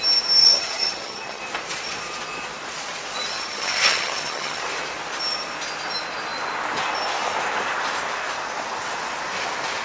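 Link-Belt excavators demolishing a building: short high-pitched squeals of metal being pulled and crushed over clattering debris, with a sharp crack a little under four seconds in.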